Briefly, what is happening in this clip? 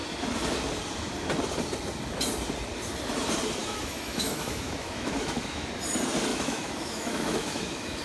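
Double-stack container freight train rolling past at close range: a steady rumble of wheels and cars with repeated clacking as the wheels cross rail joints.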